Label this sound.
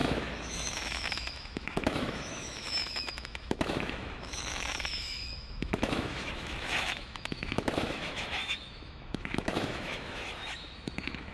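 fireworks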